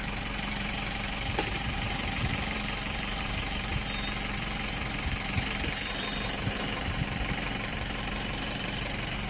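An engine running steadily with a low hum, under an even hiss, with a few soft knocks scattered through.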